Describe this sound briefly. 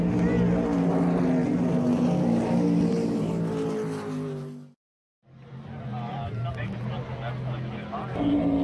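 Offshore racing powerboat engines droning across the water, several pitches at once, each slowly falling as the boats run past.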